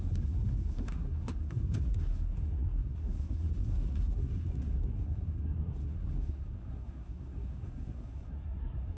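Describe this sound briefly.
Car cabin noise while driving: a steady low rumble of engine and tyres on the road.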